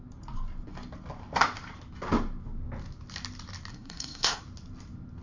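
Trading cards and their packaging rustling and crinkling as they are handled, in about six short bursts.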